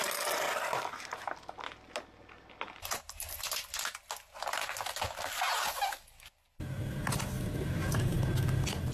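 Car tyre crushing objects one after another: a plastic soda bottle bursting with a hiss of spraying liquid, then a run of sharp plastic cracks and pops. After a brief cutout about six seconds in, the car's engine runs low and steady under crackling as a plastic toy is crushed.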